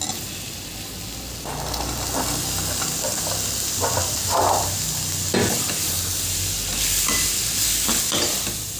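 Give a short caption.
Spiced masala frying and sizzling in a stainless steel kadai, stirred with a perforated steel spoon that scrapes and clicks against the pan.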